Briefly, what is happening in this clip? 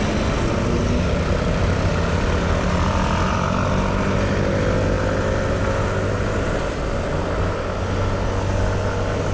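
A road vehicle's engine running with steady road noise while travelling.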